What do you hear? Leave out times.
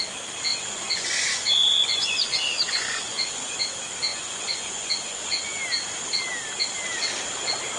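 Birds chirping outdoors.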